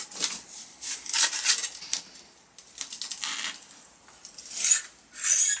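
Metal soil blocker being packed with damp soil mix and scraped with a metal scoop: a run of short gritty scrapes and metal clinks, with a louder pair of scrapes near the end.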